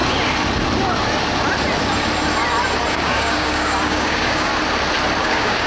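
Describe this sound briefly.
Busy city street ambience: a steady wash of road traffic from passing buses and cars.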